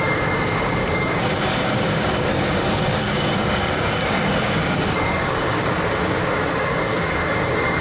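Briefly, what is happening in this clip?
Electric air blower forcing air through a pipe into a wood-fired brick forge: a steady rushing of air and fire over a thin, constant motor whine.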